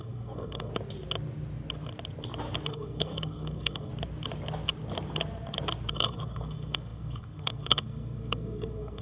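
Irregular light clicks and taps over a steady low hum, with two sharper, louder clicks near the end.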